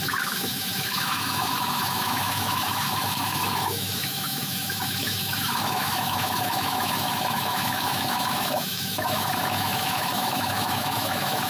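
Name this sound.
water tap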